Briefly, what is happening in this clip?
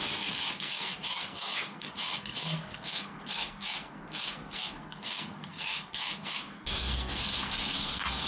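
Aerosol spray-paint can shaken.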